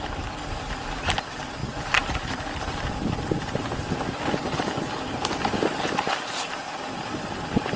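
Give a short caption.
A vehicle engine running steadily on the move, with road and wind noise and a few sharp knocks and rattles.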